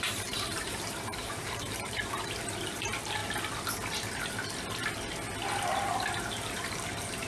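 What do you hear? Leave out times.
Water from a bamboo spout trickling and dripping into a small pond, steady and soft.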